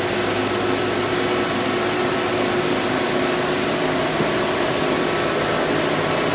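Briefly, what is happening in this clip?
Wood-Mizer LT70 Wide band sawmill running steadily as its band blade saws through a squared cant, a loud even machine noise with a steady hum underneath.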